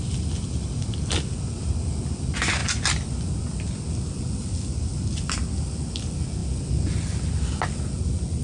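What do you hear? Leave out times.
Chopsticks and a wooden spoon tapping and scraping as rice, egg and spam are handled on sheets of dried laver, making scattered light clicks and crinkles over a steady soft hiss.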